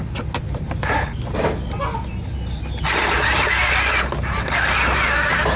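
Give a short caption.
Huina 1573 RC dump truck driving over dirt.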